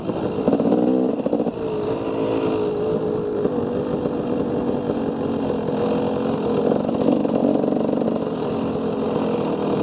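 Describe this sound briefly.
Two-stroke dirt bike engine running as it is ridden at low speed, the revs rising and falling with the throttle.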